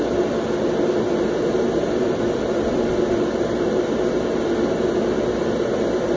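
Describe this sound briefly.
A steady, unbroken rushing noise, even in level throughout.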